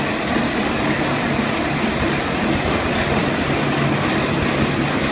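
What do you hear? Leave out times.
Electric remote-controlled concrete floor grinder running, its rotating grinding disc working over bare concrete. It makes a steady, loud grinding noise over a low motor hum.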